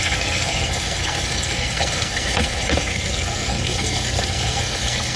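Water running and trickling steadily through an aquaponics radial flow settling tank, with two short clicks about a third of a second apart near the middle.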